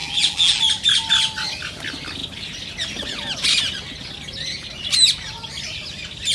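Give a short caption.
A flock of rose-ringed parakeets (Indian ringnecks) screeching in rapid, harsh, overlapping squawks.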